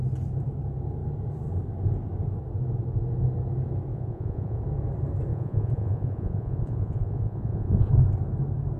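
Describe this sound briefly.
Car cabin road noise: a steady low rumble of engine and tyres while driving.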